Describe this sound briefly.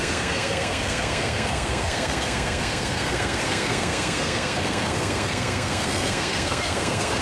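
Double-stack intermodal well cars rolling past at speed: a loud, steady rush of steel wheels on rail, with clicking over the rail joints and a faint high wheel squeal.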